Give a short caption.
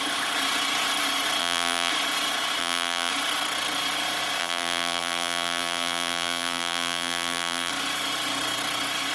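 Milling machine running steadily, its spindle turning a large milling cutter as the table feeds a metal part under it to mill a flat face.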